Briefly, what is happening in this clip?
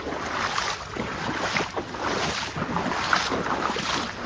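A river's water rushing steadily.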